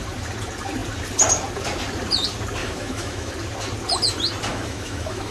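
Small aviary finches giving a few short, high chirps: one about a second in, another a second later, then a quick cluster of three or four about three and a half seconds in.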